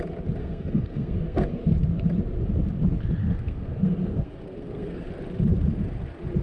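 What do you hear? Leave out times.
Wind buffeting the camera microphone while riding along behind on a bicycle, a steady, uneven low rumble mixed with tyres rolling on asphalt.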